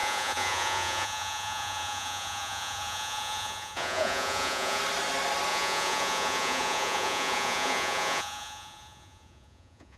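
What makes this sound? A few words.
power tool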